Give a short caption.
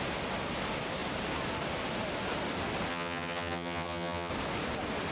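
Shiraito Falls, a wide curtain of many thin cascades and a main fall, pouring over a cliff into a plunge pool.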